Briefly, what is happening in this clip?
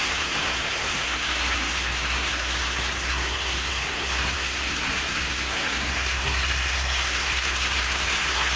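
Stormwater running down stone stairways in small cascades and streaming along their edges: a steady rushing, with rain still falling.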